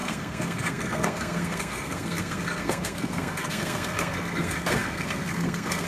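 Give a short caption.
Electric motor of a fruit-sorting conveyor running with a steady hum under scattered small knocks of fruit and handling.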